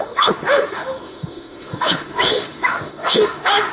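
Young bulldogs at a wire pen giving a string of short, quiet huffs and barks, with a pause of about a second near the middle.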